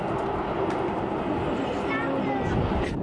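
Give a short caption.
Airport apron noise: jet airliner engines running as an aircraft taxis, with indistinct voices of people nearby.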